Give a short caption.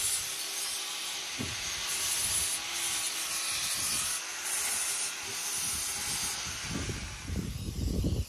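Angle grinder with an abrasive disc running against a galvanized steel pipe, polishing the welded pole before painting: a steady high, hissing grind.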